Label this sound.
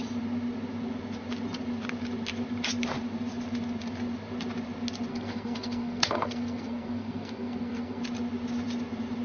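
machine hum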